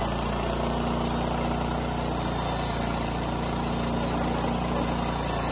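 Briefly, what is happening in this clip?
Timber North portable bandsaw mill's engine running steadily as the band blade cuts boards from a squared log.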